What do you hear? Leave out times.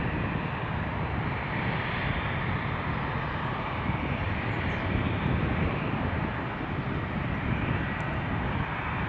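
Boeing 787's twin Rolls-Royce Trent 1000 turbofans running at low taxi thrust as the jet turns onto the runway.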